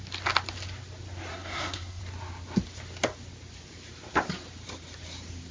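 Hardcover book being handled and opened, its paper pages turned: soft rustling with a few short sharp ticks of hands and pages, faint throughout.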